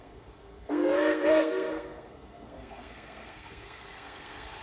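Small steam locomotive's whistle sounding one blast of about a second, a chord of several tones. Then a steady hiss of steam venting low at the front of the engine, from its cylinder cocks as it readies to move off.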